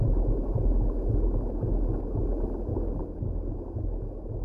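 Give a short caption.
Underwater ambience.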